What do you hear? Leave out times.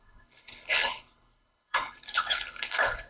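Kitchen knife cutting through a watermelon's rind and flesh: a few short, separate cutting sounds with silence between them.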